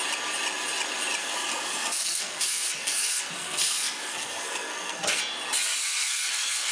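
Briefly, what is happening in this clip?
Single-screw food extruder running with a steady mechanical hum and whine.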